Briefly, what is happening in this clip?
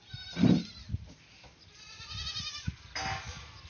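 Goats bleating again and again, about ten quavering calls spread through.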